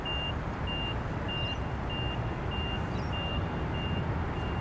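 Steady low rumble of a landing Boeing 777-200LR's jet engines as it touches down. Over it, a vehicle's reversing alarm gives a short high beep about every 0.6 s, growing fainter near the end.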